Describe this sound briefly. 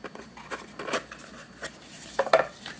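A small ceramic paint pan and its card box being handled: four short clicks and knocks, like ceramic or card tapping together or set down on a wooden table.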